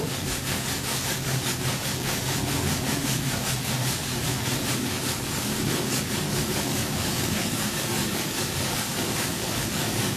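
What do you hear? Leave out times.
Sand being sifted by hand through a wooden-framed sieve hung on ropes, shaken back and forth: a steady, rhythmic scraping of sand over the mesh.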